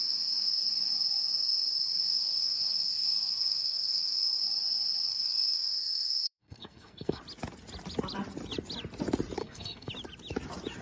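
A steady, high-pitched drone for about seven seconds that cuts off abruptly. Then chickens in a poultry house: scattered scratching and pecking clicks with a few soft clucks.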